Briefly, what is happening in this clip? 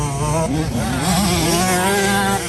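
Motocross bike engines revving hard on a dirt track. The pitch climbs and falls over and over as the throttle is opened and shut and the gears change, with brief dips where a rider rolls off.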